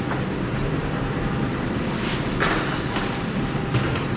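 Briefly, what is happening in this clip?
A truck-mounted crane's engine running steadily, with irregular metal clanks and knocks as salvaged machine parts are lifted and set down.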